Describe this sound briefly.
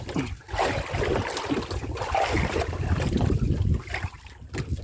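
Water slapping and splashing against the hull of a small wooden outrigger boat on choppy sea, with wind rumbling on the microphone; the sound comes in uneven surges, with scattered small knocks.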